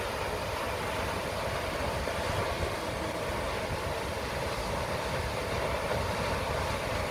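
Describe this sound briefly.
Large waterfall plunging off a sea cliff into the sea: a steady, continuous rush of falling water and churning surf.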